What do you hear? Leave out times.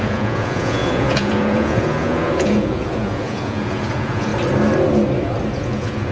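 Street traffic noise of motorbike engines running and passing, with indistinct voices of people at the stall.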